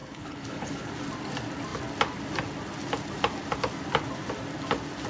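Fried rice sizzling in a large pan as it is stirred and turned with a wooden spatula, with sharp irregular clacks of the spatula against the pan, more frequent in the second half.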